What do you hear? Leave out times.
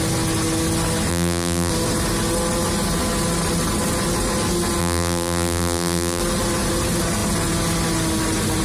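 Fortschritt E-281 self-propelled forage harvester running steadily, heard from inside its cab: an even engine rumble with a steady pitched hum from the machine.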